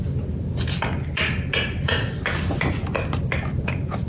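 Paper pages of a hardcover picture book being turned and pressed flat by hand: a faint run of short crisp clicks and rustles, several a second, starting about a second in.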